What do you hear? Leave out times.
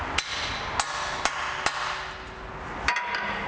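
Cordless 20 V impact wrench hammering on the central driveshaft nut at a Volkswagen Passat's front wheel hub. It runs in bursts with short pauses.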